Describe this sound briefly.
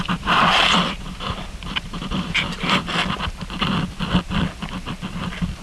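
Irregular bursts of scratchy, scraping handling noise from an action camera held at and dipped under the pond surface.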